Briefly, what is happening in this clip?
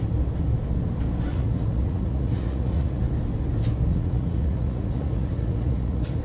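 KTX high-speed train running, heard inside the passenger cabin as a steady low rumble, with scattered faint clicks and rattles.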